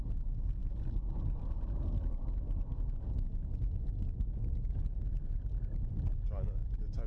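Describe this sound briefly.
Cabin sound of a BMW 325ti Compact's 2.5-litre straight-six working as the car slides on ice and snow: a loud, steady low rumble of engine and tyres, with a few brief swells along the way.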